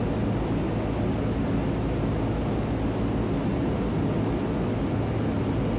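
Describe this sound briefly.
Heavy industrial machinery running: a loud, steady drone with a low hum and several steady tones that does not change.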